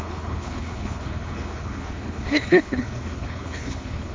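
Steady low motor rumble. A brief voice sound, like a short laugh, comes about two and a half seconds in.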